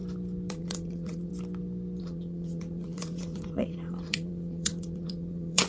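Protective plastic film being peeled off a new Apple Watch: faint scattered crackles and ticks, with a sharper click near the end.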